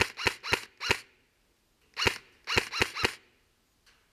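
Airsoft replica firing nine single shots in two volleys: five in about a second, then, after a pause of about a second, four more.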